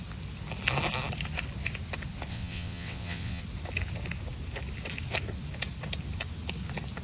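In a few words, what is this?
goat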